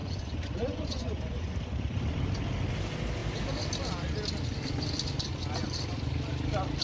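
A steady low engine rumble, like a vehicle idling, with people talking in the background and scattered short clicks and knocks.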